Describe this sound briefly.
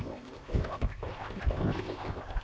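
Wind buffeting the microphone over water slapping and lapping against the hull of a small outrigger boat at sea, in uneven gusts.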